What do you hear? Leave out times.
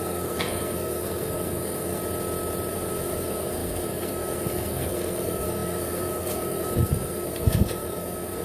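A steady mechanical hum from machinery running.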